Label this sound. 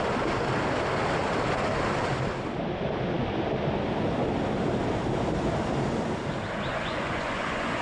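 ambient noise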